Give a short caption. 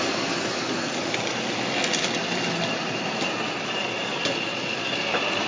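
Model railway locomotive running on sectional track: a steady whirr from its small electric motor and gears, with now and then a sharp click as the wheels cross rail joints and points.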